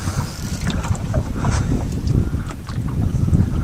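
Wind buffeting the microphone over a steady low rumble of outdoor noise, with a few faint, scattered clicks.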